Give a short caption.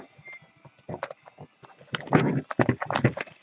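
Clear plastic shrink-wrap being torn and crinkled off a sealed trading card box, with cardboard handling and scraping. It comes in irregular crackly bursts with short pauses.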